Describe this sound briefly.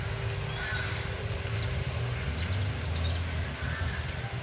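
Ferrari V8 engines idling in a slow-moving queue, a steady low rumble with no revving. A bird's short high chirps come through a few times.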